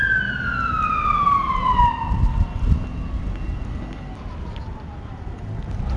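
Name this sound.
siren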